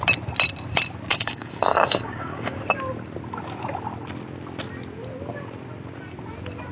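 Four sharp clinks of hard objects knocking together, about a third of a second apart, then a short rustle about two seconds in.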